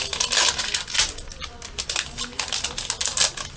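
Foil-lined trading-card pack being torn open by hand and its wrapper crinkling as the cards are pulled out: a run of irregular crackles and clicks, loudest at the start.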